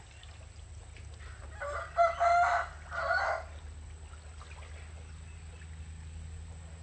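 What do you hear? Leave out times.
A rooster crowing.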